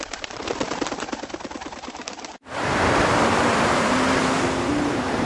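A rapid, irregular clicking and fluttering, then an abrupt cut about two and a half seconds in to the steady rush of surf breaking on a beach, with faint low held notes beneath it.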